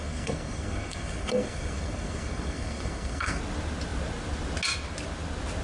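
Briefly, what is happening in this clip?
Light taps and clicks of a knife and peeled tomato pieces against a plastic blender cup.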